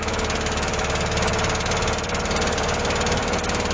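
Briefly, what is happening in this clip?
Small engine of a wooden longtail river boat being pull-started: two tugs on the starter cord.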